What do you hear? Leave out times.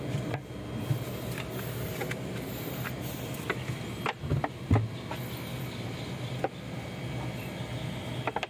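A diesel generator engine running steadily.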